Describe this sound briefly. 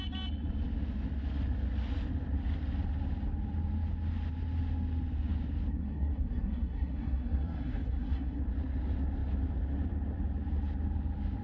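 Suzuki Inazuma GW250's parallel-twin engine running steadily at low speed on the move.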